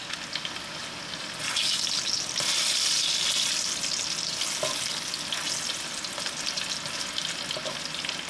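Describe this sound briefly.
Sliced squash frying in hot grease in a cast-iron skillet.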